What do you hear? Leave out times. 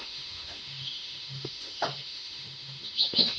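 Besan fritters sizzling and crackling in hot oil in an iron kadai, with a few short scrapes of the slotted metal spoon against the pan as they are turned.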